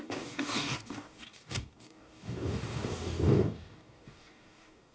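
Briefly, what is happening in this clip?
Small objects and a box being handled on a desk: scattered clicks, taps and rustling.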